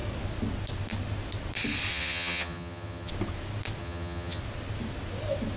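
Dual arc plasma lighter crackling and buzzing briefly, for under a second about one and a half seconds in, then cutting out, with several sharp clicks before and after. The lighter, run from a bench supply at 4 V, cannot keep its arcs going, which the owner thinks means it needs more than 4 amperes.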